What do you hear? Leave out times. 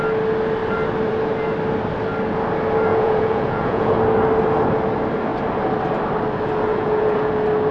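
Airbus A350-900's Rolls-Royce Trent XWB turbofan engines at takeoff thrust during the takeoff roll and climb-out.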